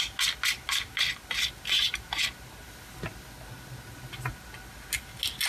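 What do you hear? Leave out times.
Scattered small clicks, taps and scrapes of hands working a boiler circulating pump's plastic terminal box and its wires.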